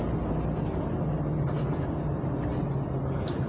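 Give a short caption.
Inside a LiAZ 5292.71 city bus under way: its MAN E0836 compressed-natural-gas engine hums steadily, its note shifting slightly in pitch, under road noise and occasional short rattles.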